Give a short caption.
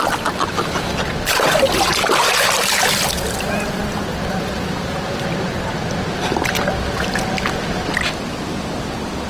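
Water splashing and sloshing in several short bursts at a floating net fish cage being handled in shallow water.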